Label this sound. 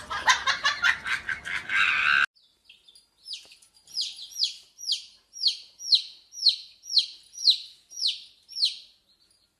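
chick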